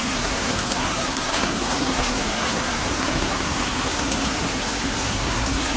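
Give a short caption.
Heavy rain falling steadily, with many individual drops ticking close by and a few sharper drop hits standing out.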